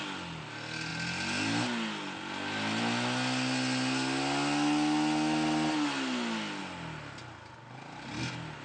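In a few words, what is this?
motorcycle engine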